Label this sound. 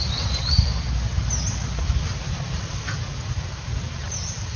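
bird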